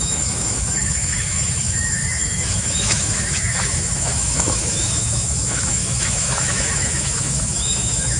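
Steady high-pitched insect chorus in the forest canopy, over a low rumble, with a few faint clicks around the middle.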